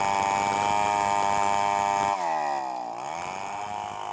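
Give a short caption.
Two-stroke Stihl chainsaw running at high revs, ripping lengthwise along the grain of a squared timber beam.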